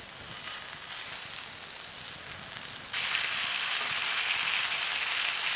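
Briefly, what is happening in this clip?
Butter sizzling in a pan over a campfire.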